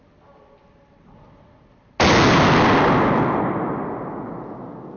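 A single hunting gunshot fired at a running wild boar, about one and a half seconds in; the report echoes and fades away over about three seconds.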